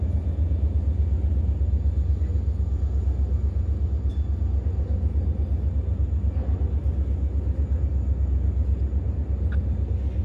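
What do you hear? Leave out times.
A freight train's flatcars loaded with long rails rolling past with a steady low rumble.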